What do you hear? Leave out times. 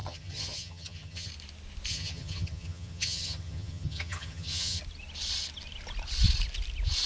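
Fly line being stripped in by hand through the rod guides in short hissing pulls, bringing in a small hooked fish, over a steady low hum. The pulls come a few at a time.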